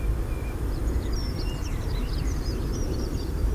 John Street, Brighton - Waiting for my lift
Sunday morning - waiting for my lift to Manchester